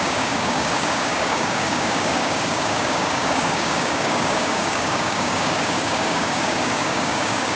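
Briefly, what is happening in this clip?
Steady, loud rushing of a mountain creek's whitewater rapids tumbling over boulders.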